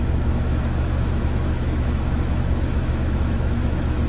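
A steady low hum of background room noise, even throughout, with no distinct clicks or knocks.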